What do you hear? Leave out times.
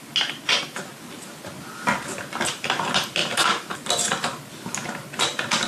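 Small wooden kit pieces being handled and fitted together: irregular light clicks and taps with brief scraping.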